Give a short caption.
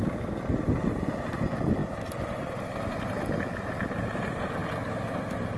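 Max Buffalo 6x6 amphibious ATV's engine running under load as it crawls over rocky ground and drives off, its level rising and falling, with a few sharp knocks.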